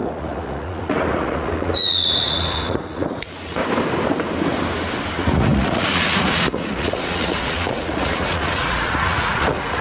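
A hanging chain of homemade youth-firework balls burning: a continuous hiss of sparks with dense crackling, loudest about five and a half seconds in, with a short high whistle about one and a half seconds in.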